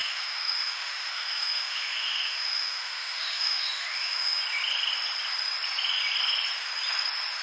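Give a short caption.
Pre-dawn tropical night chorus.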